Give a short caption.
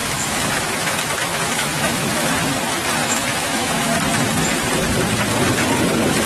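Steady rain falling, an even hiss with the odd sharper tap of a single drop.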